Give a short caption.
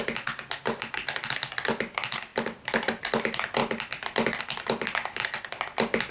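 Fast typing on a custom mechanical keyboard with lubed Akko Radiant Red linear switches in an aluminium-plated Tester68 case, dampened with foam, fabric, cotton and tape mods: a dense stream of keystroke clacks with a few brief pauses.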